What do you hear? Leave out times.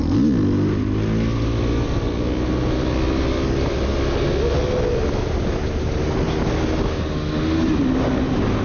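Suzuki DR-Z400SM's 400 cc single-cylinder four-stroke engine running hard as the bike accelerates up to highway speed.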